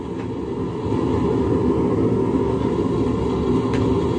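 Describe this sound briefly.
Hand hammer striking a red-hot railroad spike held in tongs on an anvil, forging a knife blade: a quick run of sharp ringing blows.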